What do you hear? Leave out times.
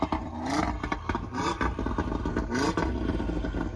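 Audi RS3's turbocharged 2.5-litre five-cylinder engine revved again and again in quick throttle blips, each a short rising sweep in pitch, with sharp exhaust pops and crackles between them.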